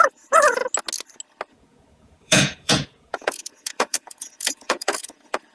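Torque wrench and socket clicking and clinking on the Allen bolts of a Brembo front brake caliper as they are tightened to 129 lb-ft. Two louder clacks come about two and two and a half seconds in, with lighter metallic ticks after them.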